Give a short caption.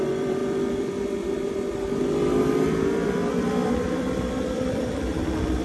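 2016 Aprilia RSV4 RR's V4 engine pulling away from low revs in first gear.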